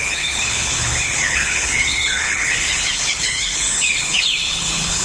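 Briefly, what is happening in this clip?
Many birds chirping and calling at once, with short rising and falling calls over a steady high hiss.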